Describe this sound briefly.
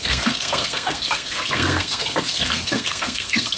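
Knife cutting through raw pork belly and ribs, with repeated short clicks and knocks as the blade works through the meat and taps the board. Short bird chirps and a steady background hiss run underneath.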